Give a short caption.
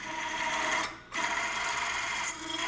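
Milling machine spindle driving a 5/16-inch drill bit through the hub of a cast iron handwheel, drilling the tap hole.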